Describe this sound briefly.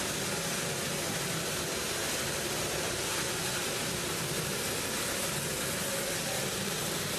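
Discovery TP stretch wrapping turntable running: a steady, even mechanical noise as the turntable rotates the load and the film carriage wraps it.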